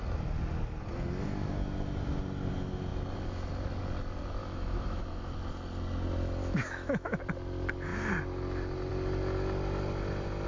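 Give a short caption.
Honda Pop 110i motorcycle's small single-cylinder four-stroke engine running steadily on the road, with wind noise on the microphone.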